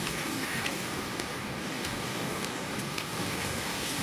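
Small waves breaking and washing up a sandy beach, a steady rush of surf.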